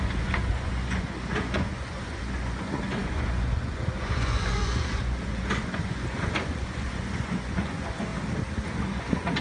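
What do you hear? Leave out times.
Wind buffeting the microphone outdoors.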